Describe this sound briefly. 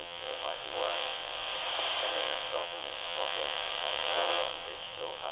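Kenwood TK-3701D PMR446 walkie-talkie's speaker playing a received voice transmission, muffled, narrow-band and mixed with hiss so the words are unclear.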